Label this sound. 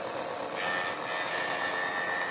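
band saw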